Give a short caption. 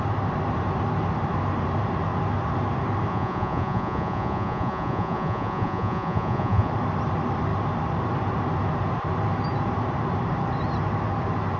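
Steady roar of engine and airflow noise inside the cabin of an Airbus A350-900 in flight, heard from a window seat over the wing, with a faint steady whine laid over it.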